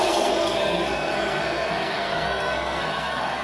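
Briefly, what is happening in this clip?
Radio-controlled scale model truck running.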